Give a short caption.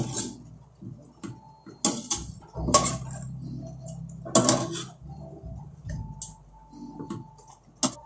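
Metal utensil scraping and knocking against a stainless steel pot as pork steak pieces are turned in their sauce.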